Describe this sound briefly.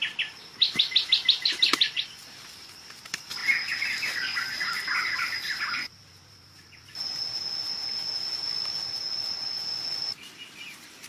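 Forest insect and bird chorus: a steady high-pitched insect drone with repeated bursts of rapid chirping pulses. The sounds cut in and out abruptly several times.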